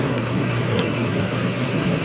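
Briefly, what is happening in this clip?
Steady low hum over an even hiss, with a few faint, short clicks scattered through it.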